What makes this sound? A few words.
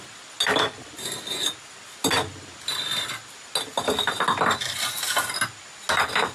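clinking objects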